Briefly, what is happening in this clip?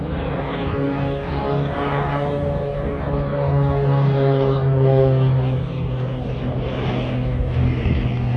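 Single-engine propeller plane flying aerobatics overhead, a steady engine-and-propeller drone whose pitch shifts up and down several times as the power changes through the manoeuvres.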